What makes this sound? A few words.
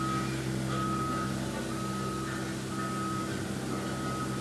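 reversing alarm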